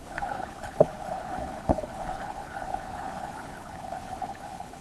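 Muffled underwater sound recorded through a camera's waterproof housing: a steady hum, with two sharp clicks about one and two seconds in.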